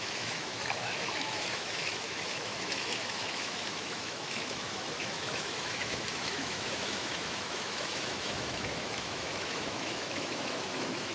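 Choppy, wind-driven lake water splashing and lapping steadily against a floating dock.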